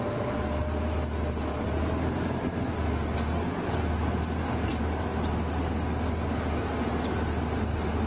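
Fire engine's diesel engine and road noise heard from inside the cab while driving, with a deep steady rumble that comes in about half a second in.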